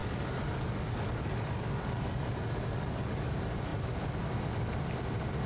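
Steady low rumble of city street ambience, like distant traffic, with no distinct events.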